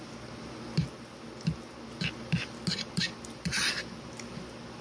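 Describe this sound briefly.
Close-up chewing and lip-smacking of a person eating fried rice: irregular wet mouth clicks and smacks, a few at a time with short gaps, over a faint steady hum.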